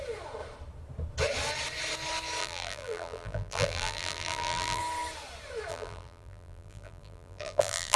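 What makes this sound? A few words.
electric screwdriver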